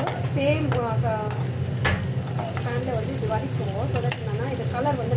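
Cashews and raisins frying in a steel pan, sizzling as a perforated steel ladle stirs them, the ladle clicking and scraping against the pan with a sharper knock about two seconds in.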